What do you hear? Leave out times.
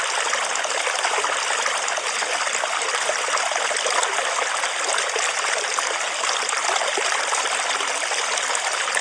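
Running water of a stream, a steady even rush that never breaks.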